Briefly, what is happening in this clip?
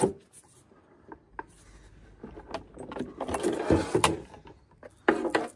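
Irregular metallic clicks, clinks and knocks of a Stihl MS261C chainsaw's rim sprocket and clutch drum being handled and worked on with a tool.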